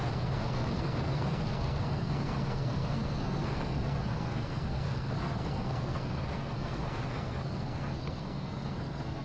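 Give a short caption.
Bass boat's outboard motor running steadily at speed, a low drone under the rush of wind buffeting the microphone and water passing the hull. The whole sound slowly grows quieter.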